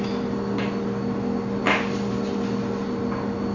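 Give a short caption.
Soldering iron at work on circuit board joints.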